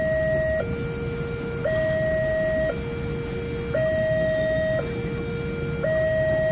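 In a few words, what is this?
level crossing alarm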